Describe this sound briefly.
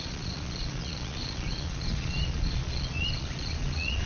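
Low, steady rumble of a lava rockfall (guguran) tumbling down Mount Merapi's slope, with birds chirping repeatedly over it.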